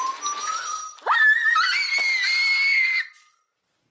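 A woman's startled high-pitched scream at spotting a cockroach: a quieter rising cry, then about a second in a sudden loud shriek held for about two seconds before it cuts off.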